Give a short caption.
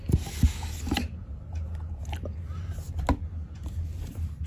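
Huawei Watch GT 2 box being handled and opened by hand.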